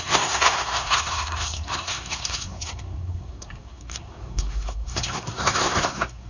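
Aluminium foil crinkling as a foil-wrapped burrito is handled, for about the first three seconds and again around five to six seconds in.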